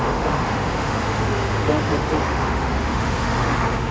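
Street traffic with a steady low engine hum that grows a little about a second in, under faint, indistinct talking in the first half.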